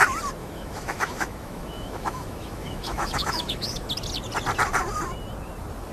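Honey badger cub begging: a series of short, high-pitched calls in repeated bursts.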